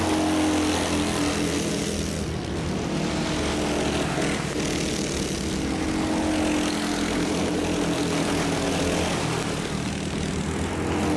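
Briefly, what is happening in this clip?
Several racing kart engines running hard on track, swelling louder and fading as the karts pass near and draw away, their pitch rising and falling as they accelerate and lift off for corners.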